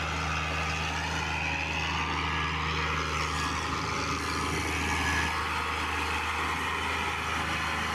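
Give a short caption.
Fiat 480 tractor's three-cylinder diesel engine running steadily under load while hauling a heavily loaded sugarcane trolley.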